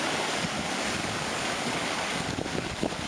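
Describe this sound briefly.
Mountain stream rushing and splashing in small cascades over mossy rocks: a loud, steady rush of water.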